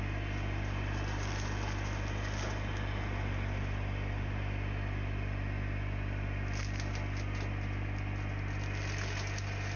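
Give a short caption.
Bobcat E35 mini excavator's diesel engine running steadily at high revs, driving a hydraulic Baumalight CXC530 brush cutter. The spinning cutter chops limbs and brush.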